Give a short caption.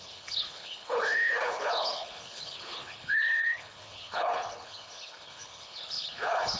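Three-month-old Belgian Malinois puppy giving short rising whines and a few brief yips, with small birds chirping in the background.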